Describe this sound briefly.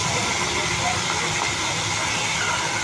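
Soaked raw chicken pieces sizzling steadily as they go into a pan of hot oil and onion-tomato masala.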